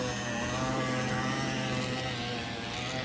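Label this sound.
diesel locomotive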